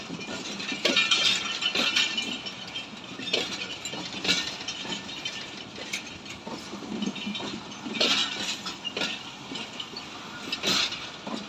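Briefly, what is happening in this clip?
Pakistan Railways passenger coaches rolling past, their wheels clacking over rail joints with irregular metallic knocks through the train, over a steady rumble.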